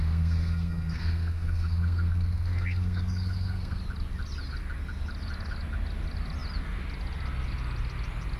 五結鄉錦眾村, Yilan County - In beware
In beware, Town, Traffic Sound, Birdsong
Sony PCM D50+ Soundman OKM II